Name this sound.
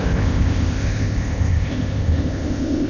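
engine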